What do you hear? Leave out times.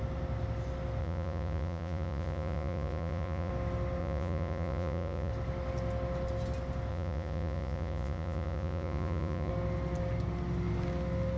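Grapple saw truck's engine running steadily under crane work, with a constant whine over a low, pulsing rumble.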